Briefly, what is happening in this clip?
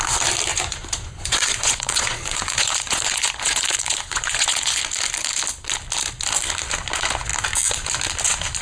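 Foil booster-pack wrapper crinkling and rustling as hands open it and work the figures out. A few short rustles come first.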